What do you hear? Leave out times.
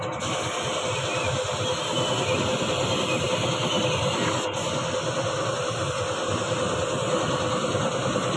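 Air spray gun hissing steadily as red paint is sprayed onto a steel cart, over a motor running steadily underneath.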